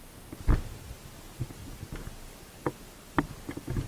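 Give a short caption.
Footsteps along a hiking trail.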